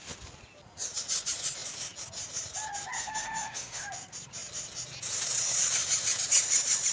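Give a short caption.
Domestic chickens calling now and then in the distance, a few short clucks and crow-like calls.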